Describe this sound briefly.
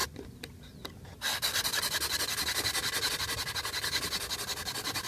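Hand-drill fire by friction.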